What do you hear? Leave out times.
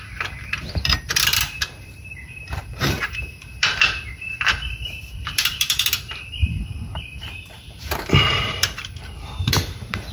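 Hand tools and socket-set pieces clinking and clicking against metal in scattered, irregular bursts while working on the underside of a tractor during an oil change.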